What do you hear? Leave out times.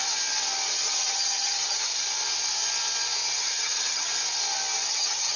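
Table saw running and ripping a maple board lengthwise along the fence, a steady loud whine of blade and motor.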